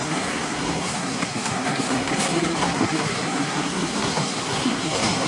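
Steam road roller moving slowly over loose gravel: its steam engine running, with stones crunching and clattering under the heavy rolls.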